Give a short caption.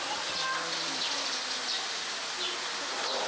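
Outdoor ambience.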